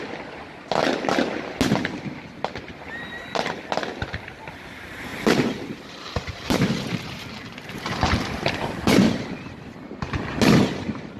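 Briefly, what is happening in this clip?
Aerial fireworks display: shells bursting with sharp bangs.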